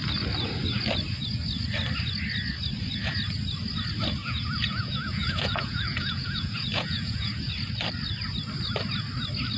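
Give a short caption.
Several birds chirping and calling in short rising and falling notes over a steady high insect buzz, with a few scattered short clicks.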